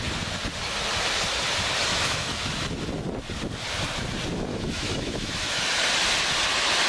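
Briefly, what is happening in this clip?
Steady rushing of a waterfall, with uneven low gusts of wind noise on the microphone coming and going over it.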